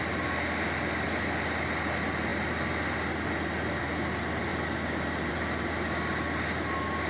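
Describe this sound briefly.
Light aircraft's engine and propeller droning steadily, heard from inside the cabin, with a deep hum and a thin whine that wavers slightly in pitch.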